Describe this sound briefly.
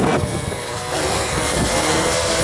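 Supermoto dirt bike's engine revving under throttle during a wheelie.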